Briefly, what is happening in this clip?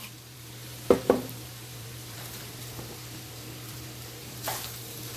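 Ground beef with onion, green bell pepper and garlic sizzling in a frying pan, a steady frying hiss.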